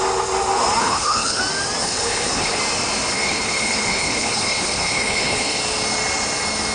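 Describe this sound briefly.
KitchenAid stand mixer running at its top speed, 10, driving the pasta extruder attachment.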